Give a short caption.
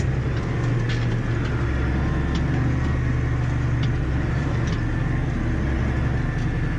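Massey Ferguson 6480 tractor's diesel engine heard from inside the cab.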